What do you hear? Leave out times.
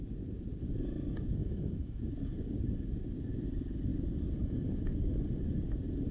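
Dirt bike engine idling steadily.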